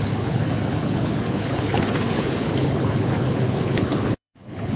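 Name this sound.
outdoor ambience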